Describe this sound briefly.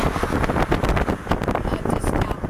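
Wind buffeting the microphone over the road and engine noise of a car driving, a loud steady rumble with constant irregular gusts.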